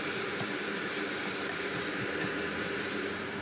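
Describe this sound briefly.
Arborio rice sautéing in fat in a skillet while being stirred with a wooden spoon: a steady sizzle with scattered clicks and taps of the spoon against the pan.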